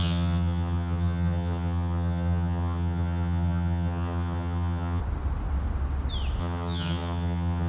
Weimar, Deutschland - OstPunkt
Seam (Studio fuer elektroakustische Musik) - klangorte - OstPunkt